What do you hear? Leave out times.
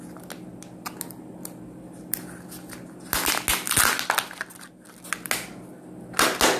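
Plastic Kinder Joy egg being opened in the hands.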